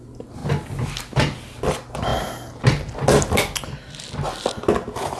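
Irregular short knocks, clicks and rustles of objects being handled and a person shifting at a table.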